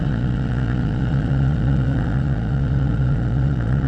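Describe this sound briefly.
Piper PA-22 Colt's four-cylinder Lycoming engine and propeller droning steadily in flight, heard from a camera mounted outside on the wing, with wind rushing past.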